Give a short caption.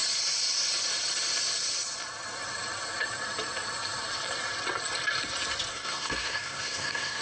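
Steady hiss with a high-pitched whine from a Sony BVW-35 Betacam SP portable video recorder in operation, with a few faint ticks.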